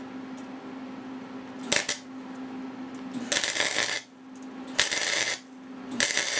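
Flux-core wire-feed welder tack-welding rusty steel: a brief crackle of arc about one and a half seconds in, then three crackling bursts of under a second each, over a steady hum.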